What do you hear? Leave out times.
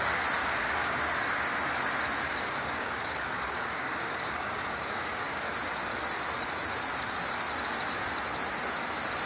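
Continuous high-pitched chittering of a large flock of chimney swifts circling over their roost chimney, over a steady background of traffic noise.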